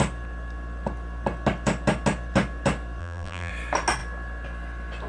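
Small hammer tapping a punch to drive the front pin into a Springfield XD pistol frame during reassembly: one tap, then a quick run of about eight light taps, then two more about four seconds in.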